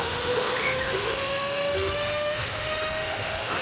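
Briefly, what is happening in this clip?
Zipline trolley running along the steel cable, a faint whine that climbs slowly in pitch as the rider picks up speed, over a steady hiss.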